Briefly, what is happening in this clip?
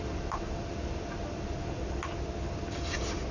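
A few clicks as 18650 cells are pressed into their holders.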